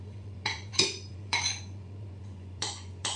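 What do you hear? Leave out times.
A utensil scraping and tapping against a glass bowl in short, irregular clinks as melted chocolate is scraped out into a glass jug of egg mixture. A steady low hum runs underneath.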